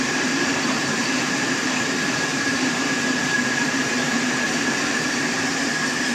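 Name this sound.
band sawmill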